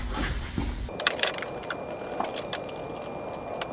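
Scattered light metallic clicks and clinks of a steel clutch Z-bar (clutch equalizer bar) being worked into its pivot mounts by hand.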